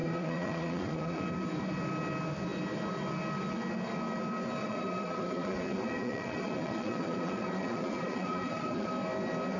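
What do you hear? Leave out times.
A steady mechanical drone with several fixed whining tones, running without a break.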